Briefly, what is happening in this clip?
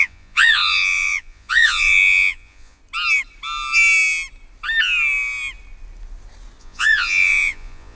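Predator call (a fox lure) sounded in a series of about ten shrill, piercing squeals, each dropping in pitch, with a longer pause before the last one, meant to draw in a fox or other predator.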